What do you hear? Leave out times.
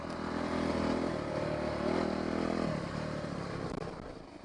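Dirt bike engine running under the rider, revving up and down over and over, its pitch rising and falling with throttle and gear changes as it climbs and descends the trail.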